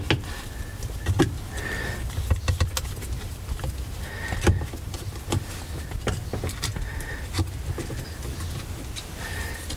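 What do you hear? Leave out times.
Phillips screwdriver working at a small screw inside a metal housing: irregular clicks and scrapes of the tip against the screw head and the metal.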